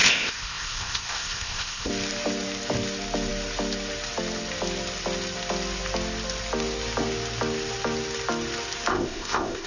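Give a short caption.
Diced onions and garlic sizzling in oil in a non-stick frying pan.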